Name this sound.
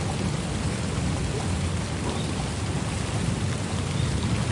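thunderstorm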